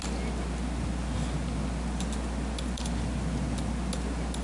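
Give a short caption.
Laptop keyboard typing: scattered faint key clicks with a few sharper strokes, over a steady low hum.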